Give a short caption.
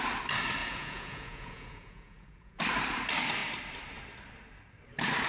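Frontenis rally: rackets striking the rubber ball and the ball smacking the front wall of the frontón. It comes as three pairs of sharp cracks.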